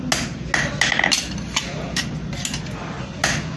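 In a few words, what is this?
hammer and anvil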